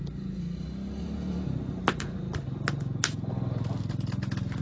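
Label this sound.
ATV engine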